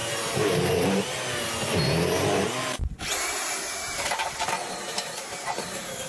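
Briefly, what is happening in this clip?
A sequence of battery power tools: an EGO cordless leaf blower running steadily.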